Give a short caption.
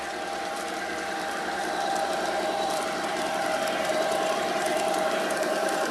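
Garden model train running along its track.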